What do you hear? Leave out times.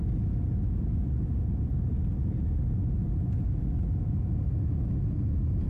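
Inside the cabin of a Boeing 787-9 on its takeoff roll: a loud, steady low rumble of the jet engines and the wheels running down the runway.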